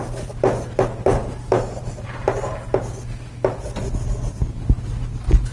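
Chalk tapping and scraping on a chalkboard as letters are written: a quick run of sharp taps for about four seconds, then only a few scattered ones. A steady low hum sits underneath.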